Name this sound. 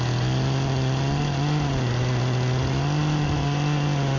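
chainsaw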